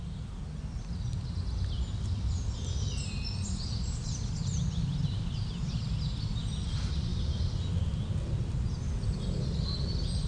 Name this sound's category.
Soundscapes > Nature